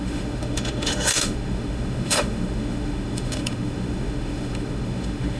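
A few light clicks and a short scrape as small tools and clay are handled on a work table, the loudest scrape about a second in, over a steady low hum.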